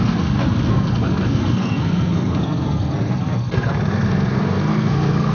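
Rusi Chariot 175 three-wheeler's 175 cc engine running steadily in city traffic, with road and traffic noise around it. A single sharp knock about three and a half seconds in.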